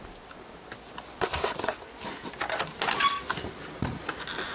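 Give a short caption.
Wooden screen door being opened and footsteps on a wooden floor: scattered knocks, clicks and a brief creak.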